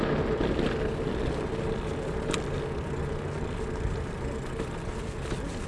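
Steady wind and road noise from a bicycle ride, picked up by an action camera's microphone, with a faint steady hum and one sharp click about two and a half seconds in.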